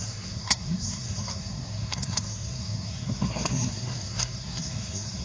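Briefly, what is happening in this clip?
Outdoor ambience of insects.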